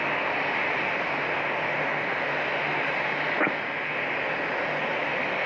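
Steady hiss of an air traffic control radio feed between transmissions, with a faint hum and one short click a little past halfway through.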